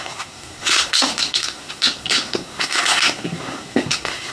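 Hands gathering up small electric retract units and their tangle of servo leads and connectors: a quick run of clicks, rattles and rustles from about a second in to just past three seconds, with a couple more clicks near the end.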